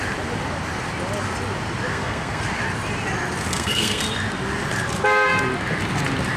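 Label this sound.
car horn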